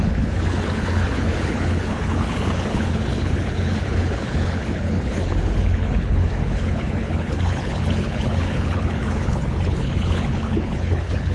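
Small sea waves lapping and washing against shoreline rocks, a steady wash of water with a low rumble underneath.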